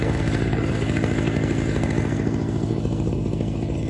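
Small portable generator's engine running steadily at a constant speed, with a fast, even pulse. It sounds a little duller from about halfway through.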